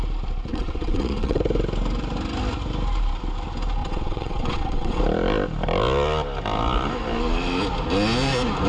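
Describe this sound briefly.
Enduro motorcycle engine heard from on board the bike, revving up and dropping back again and again as it rides a dirt trail, over a constant low rumble.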